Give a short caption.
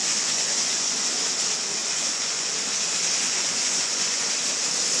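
Steady hiss with the faint whirr of small LEGO train motors running on plastic track.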